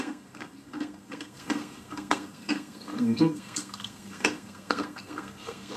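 Crunchy coconut-cream-coated peanuts being chewed close up: a run of irregular crisp crunches and clicks.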